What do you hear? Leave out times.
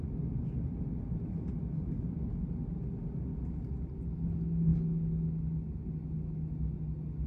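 Steady low rumble inside the cabin of an Airbus A319 rolling slowly on the ground after landing, engines at idle with a low hum.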